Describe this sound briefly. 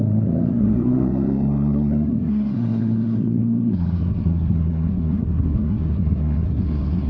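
Motorcycle engine accelerating hard, its note climbing and dropping repeatedly as it revs up and falls back, with wind rush at speed.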